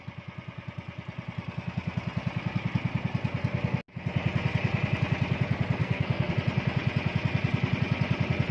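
Small engine of a motorized outrigger fishing boat running with an even, rapid beat. It cuts out briefly about three and a half seconds in, then runs on a little louder.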